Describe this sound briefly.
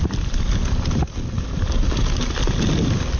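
Mountain bike rolling down through long grass, with wind rumbling on the action camera's microphone and the tyres rushing through the grass.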